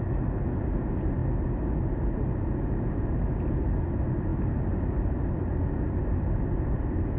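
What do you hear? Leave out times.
Steady cabin noise inside an Airbus A321 on approach: a continuous low rumble of engine and airflow, with a faint steady hum above it.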